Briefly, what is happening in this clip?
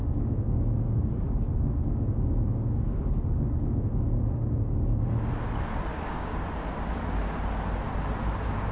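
Low, steady engine and road drone inside the cabin of a 2017 Audi S4 cruising in town at about 50 km/h in Drive, its 3.0-litre turbocharged V6 humming.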